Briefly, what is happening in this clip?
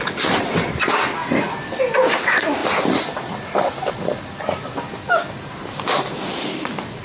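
A pug giving a string of short, sharp barks and huffs.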